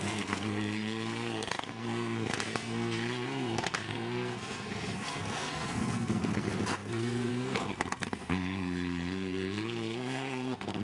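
Mitsubishi Lancer Evo IX rally car's turbocharged four-cylinder engine revving hard on a gravel stage, its pitch climbing and dropping back several times as it shifts gears, with several sharp cracks mixed in.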